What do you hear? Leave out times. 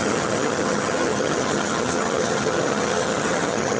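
Hot-air rework station blowing steadily, a hum and hiss, while a boost coil is reflowed onto a phone logic board.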